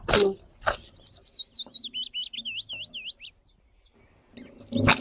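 A small bird singing a quick run of high twittering chirps, each note dipping and rising, for about three seconds. A few sharp clicks sound around it, the loudest near the end.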